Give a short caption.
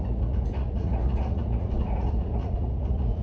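Ship-to-shore container crane's trolley and hoist drives running, heard from the operator's cabin: a steady low drone with electric-drive whines that slide up and down in pitch as the speed changes. Scattered clicks and two knocks.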